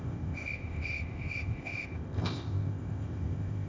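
Four short, evenly spaced high-pitched beeps, then a sharp click about two and a half seconds in as a refrigerator door is pulled open, over a steady low hum.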